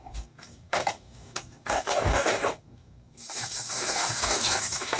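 Handling of carded toy cars and their packaging: a few light clicks, then rustling and crinkling of plastic and cardboard, with a longer stretch of crinkling from about three and a half seconds in.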